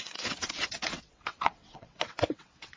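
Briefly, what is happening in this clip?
Hands handling plastic food containers and small hard hamster treats: snap-lock lid clips clicking, plastic lids and jars tapping and scraping, and dry pellets rattling, in a run of short clicks and rustles broken by two brief lulls.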